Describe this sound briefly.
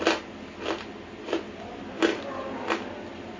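Dry, semi-roasted clay chewed close to a lavalier microphone.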